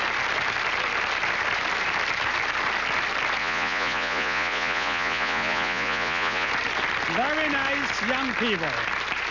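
Studio audience applauding steadily, with a man's voice starting over the applause near the end.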